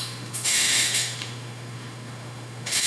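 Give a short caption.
A thick, chewy cookie being pulled apart by hand: a small click.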